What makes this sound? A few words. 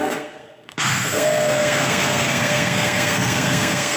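pressure washer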